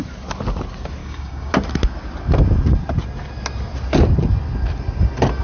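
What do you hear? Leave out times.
Clicks and knocks of a car door being opened and someone climbing out of the car, with handling noise on the phone.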